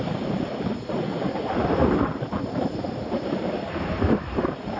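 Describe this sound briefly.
Wind buffeting the microphone with road noise from a moving bicycle ride, a steady rough rushing that swells and dips unevenly.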